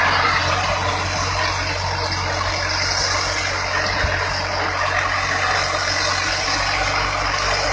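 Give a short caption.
Tractor engine running steadily under load while pulling a grader attachment over a dirt road.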